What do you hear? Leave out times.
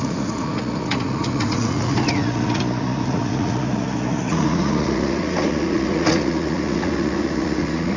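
JCB 3DX backhoe loader's diesel engine running steadily as the machine works.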